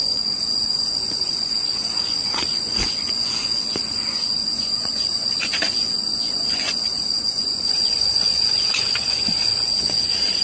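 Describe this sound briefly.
Steady high-pitched insect chorus of crickets or cicadas, one unbroken drone.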